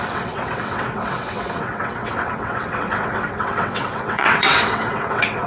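Spoon clinking against dishware twice in quick succession, about four seconds in, over quiet kitchen room tone with a few faint small taps before it.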